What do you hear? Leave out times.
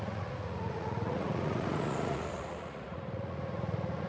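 Go-kart engine running under the driver on a warm-up lap.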